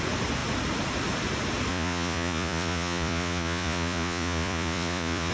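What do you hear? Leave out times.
Waterfall pouring into a rocky creek: a steady, even rush of water with no pauses or changes.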